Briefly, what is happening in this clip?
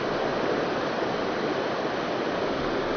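Rocky river flowing fast over boulders: a steady, even rush of water.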